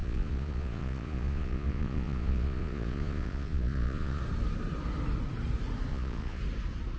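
City street traffic: vehicles passing with a steady low rumble.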